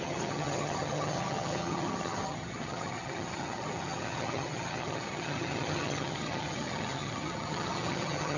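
JCB 3DX Eco backhoe loader's diesel engine running under load as the machine drives forward and lifts its loaded front bucket, the engine note rising and falling. A brief rising squeak near the end.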